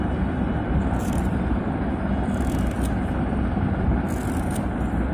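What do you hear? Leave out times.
Hand-held steel peeler scraping the skin off raw green mangoes in repeated short strokes, over a steady low background rumble.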